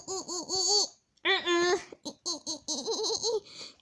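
A young child laughing in runs of quick, high-pitched 'ha-ha' bursts, about five or six a second, with a short break just after the first second before the laughter picks up again.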